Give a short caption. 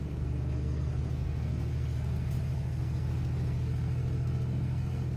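Diesel engine of an Arriva London DW-class double-decker bus, heard from inside the lower deck, pulling hard under kickdown.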